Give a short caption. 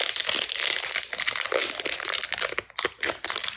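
Foil-lined Pokémon booster pack wrapper crinkling and tearing as it is worked open by hand, in uneven bursts of crackling with brief pauses.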